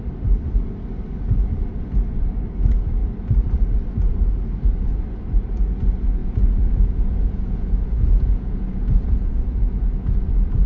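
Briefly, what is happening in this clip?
Car driving along a road: a steady low rumble of engine and tyre noise that holds even throughout.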